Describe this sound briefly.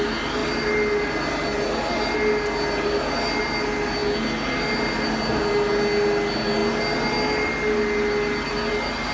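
Oreck XL upright vacuum cleaner running steadily as it is pushed over carpet: a constant motor whine over a steady hiss.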